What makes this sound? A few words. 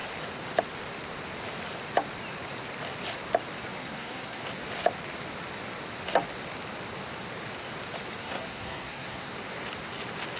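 frying steak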